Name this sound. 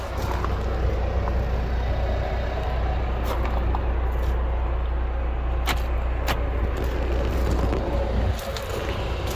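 car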